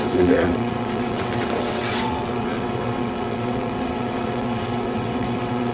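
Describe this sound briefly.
Steady electrical mains hum with a stack of even tones, and a few faint short sounds over it.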